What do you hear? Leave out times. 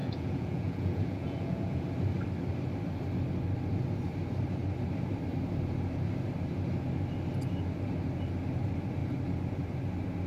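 Train of high-capacity parcel vans hauled by a WAG-9 electric locomotive crossing a steel truss bridge: a steady low rumble of wheels on the bridge, heard from afar.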